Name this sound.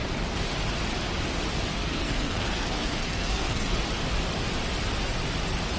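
insect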